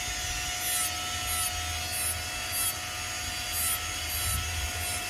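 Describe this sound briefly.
Jeweller's rotary handpiece with a small burr running with a steady whine while cutting a textured pattern into gold chain links.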